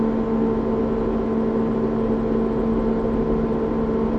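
Steady electrical hum with a faint hiss underneath: room tone, with no other sound standing out.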